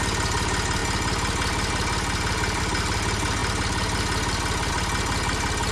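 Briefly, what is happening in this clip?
The engine of an old Massey Ferguson tractor idling steadily, with no change in speed.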